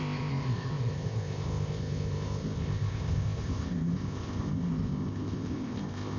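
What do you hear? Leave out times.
1974 Johnson 6 hp Sea-Horse two-cylinder two-stroke outboard running under way.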